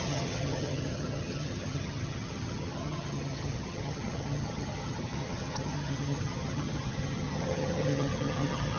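Steady low rumble of motor vehicle traffic.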